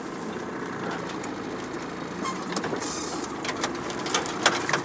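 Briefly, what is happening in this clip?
Outboard motor running at low power.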